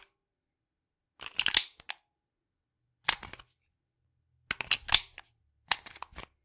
Releasing the magazine of my 9mm Taurus G2c. Recorded indoors using a Blue-Yeti microphone. Cleaned in Audacity.